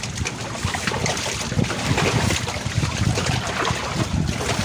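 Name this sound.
water lapping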